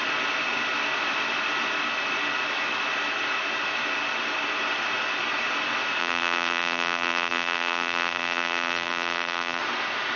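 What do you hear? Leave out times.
Metal lathe running while a carbide-insert boring bar cuts inside a turning steel tube: a steady machining noise with a thin high whine from the cut.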